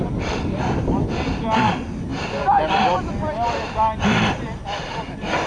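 A footballer running with the camera: rhythmic heavy breathing and footfalls, about two a second, with faint shouts of other players across the ground.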